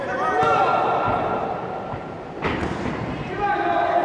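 Kickboxing bout: people shouting in the hall, with one sharp smack of an impact about two and a half seconds in.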